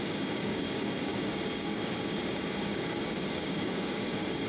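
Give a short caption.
Steady cabin noise of a Boeing 737-900ER taxiing, heard from inside the cabin: the CFM56 jet engines at idle and the air-conditioning hiss.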